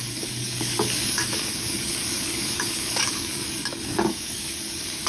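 Chili, garlic and fingerroot stir-frying in hot oil in a wok, sizzling steadily while a spatula stirs and scrapes them, with several sharp clicks of the spatula against the pan, the loudest about four seconds in.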